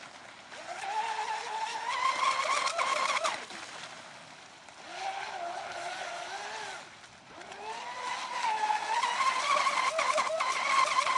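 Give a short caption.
Radio-controlled racing catamaran speedboat's motor whining at high pitch, rising and falling as the throttle is opened and eased off over several long runs.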